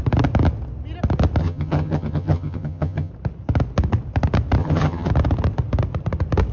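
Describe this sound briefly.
Large aerial fireworks display: a dense, unbroken barrage of bangs and crackles from many shells bursting at once, with deep booms underneath.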